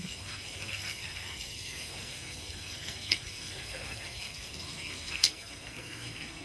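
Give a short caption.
A few sharp clicks as a person works by hand among garden plants.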